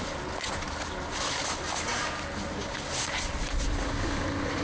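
Rustling and scuffing of a leather motorcycle racing suit being pulled on, with a sharp click about half a second in and another near four seconds.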